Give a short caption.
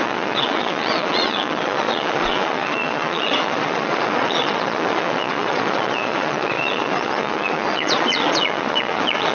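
Small birds chirping in quick runs of short high notes, busiest in several bouts, over a steady background hiss.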